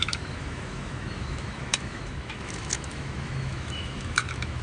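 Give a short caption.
Chopsticks working an egg and flour batter in a ceramic bowl.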